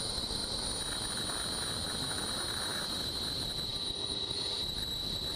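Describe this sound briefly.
Helicopter running on the ground with its main rotor turning: a steady, loud rushing noise with a constant high-pitched whine over it.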